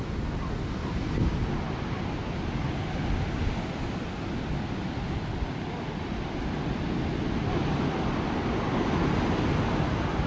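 Ocean surf breaking on a beach, a steady rushing wash of waves that swells louder in the last few seconds, with wind buffeting the microphone.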